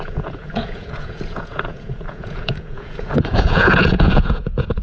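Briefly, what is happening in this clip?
Stand-up paddleboard being paddled on the sea: the paddle dipping and pulling through the water, water lapping at the board, with small knocks.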